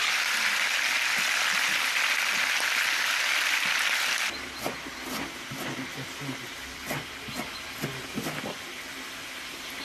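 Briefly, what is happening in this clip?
Lamb shanks sizzling steadily as they sear in hot oil in a large metal pan.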